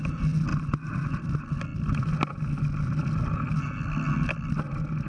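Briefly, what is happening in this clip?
Steady rumble of a mountain bike rolling fast along a packed-dirt trail, tyres and frame noise picked up by a camera mounted on the bike.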